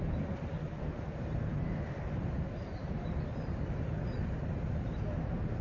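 Outdoor ambience: a steady low rumble under a thin, steady high whine, with a few faint short bird chirps around the middle.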